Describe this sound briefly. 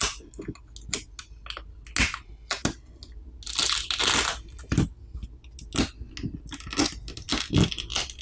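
Adhesive and pull pouch crackling and tearing as a OnePlus Nord CE4's battery is pulled free of the frame. Scattered short crackles and clicks.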